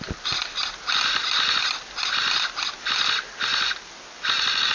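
Airsoft electric rifle firing on full auto in six short bursts, each about half a second to a second long, with brief pauses between them.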